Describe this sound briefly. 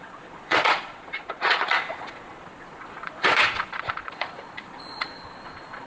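BB rifle firing single shots.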